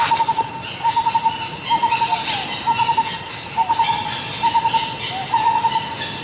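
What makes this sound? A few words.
bird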